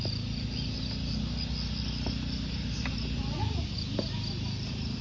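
Insects chirring steadily in a high, pulsing drone, over a low rumble.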